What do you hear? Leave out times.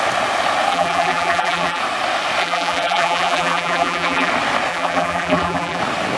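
Caterpillar 3126E inline-six diesel of a Ford F750 water truck running, with water gushing from the gravity-fed rear spray bar onto gravel as a steady hiss.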